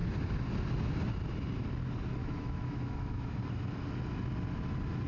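Sport motorcycle engine running steadily at cruising speed, heard with wind rushing over the helmet-mounted microphone.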